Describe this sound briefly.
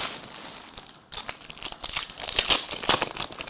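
Foil wrapper of a Select AFL Legacy trading-card pack crinkling and tearing as it is ripped open by hand, in two spells.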